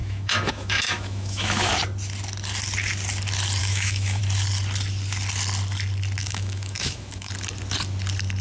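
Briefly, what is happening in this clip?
Slime with sequins mixed in being squished and kneaded by hand in a plastic tub: a continuous run of wet crackles, pops and clicks, with a few sharper snaps, over a steady low hum.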